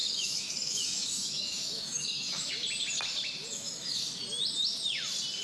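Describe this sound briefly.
Garden birdsong: several small birds chirping and twittering, with quick falling whistles.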